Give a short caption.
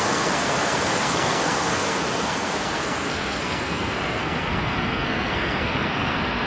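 Steady rushing of water pouring over a wide, low river waterfall, an even roar with no break.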